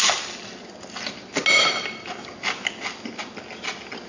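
A crunchy bite into a beer-battered, deep-fried fillet, followed by chewing with small crunches. About one and a half seconds in there is a single sharp clink with a brief ring.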